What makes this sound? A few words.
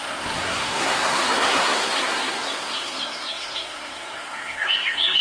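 surf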